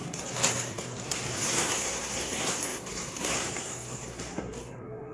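Clear plastic packaging crinkling and rustling as hands pull a folded garment out of it, dying down to a faint rustle after about four and a half seconds.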